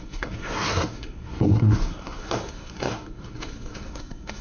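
Cellophane shrink wrap being slit and torn off a cardboard trading-card box, with scraping and crinkling, and a thump about one and a half seconds in.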